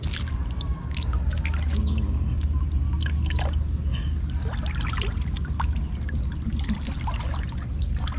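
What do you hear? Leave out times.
Water trickling and splashing over a steady low rumble.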